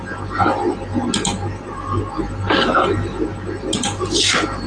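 Several faint clicks of a computer mouse, spread a second or so apart.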